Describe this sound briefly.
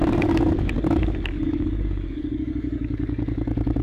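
Honda NC700's parallel-twin engine running steadily while the motorcycle rides up a loose gravel track, with stones clattering under the tyres.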